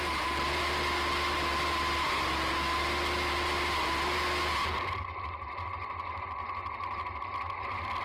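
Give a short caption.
A mini-class pulling tractor's racing engine runs loud and steady at high revs through a pull.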